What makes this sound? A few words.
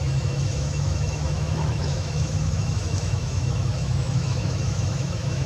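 animal call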